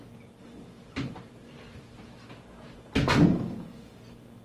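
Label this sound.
thud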